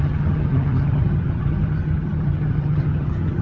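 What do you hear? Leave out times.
Off-road vehicle engine idling steadily close by, a low, even hum.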